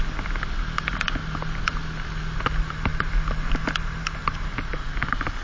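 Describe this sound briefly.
Wind rumbling on the microphone and a steady hiss, with many scattered light clicks and ticks.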